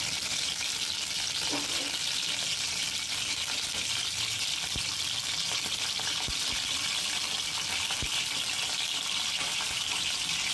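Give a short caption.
Urad dal frying in hot oil in a metal kadai: oil sizzling.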